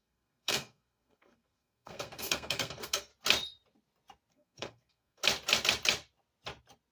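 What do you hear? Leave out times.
Electric typewriter being typed on.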